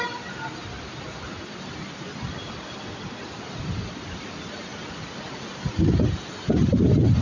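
Steady city traffic noise, with a brief vehicle horn toot right at the start. Near the end, wind hits the microphone in two loud low rumbles, the second longer.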